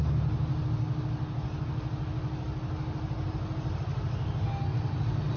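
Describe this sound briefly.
Cabin sound of a 2019 New Flyer XD60 articulated diesel bus driving at speed: a steady deep engine and drivetrain hum with road noise.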